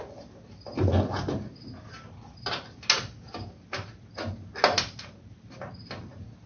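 Sheet-metal replacement cab corner panel scraping and knocking against the truck cab as it is pushed and shifted by hand to fit the cut-out opening. A string of separate scrapes and clicks, one longer scrape about a second in, thinning out in the last couple of seconds.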